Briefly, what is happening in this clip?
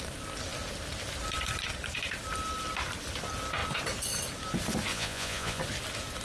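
Sausage slices, ham and chopped green onion sizzling in oil in a frying pan: a steady frying hiss with frequent sharp pops and clicks.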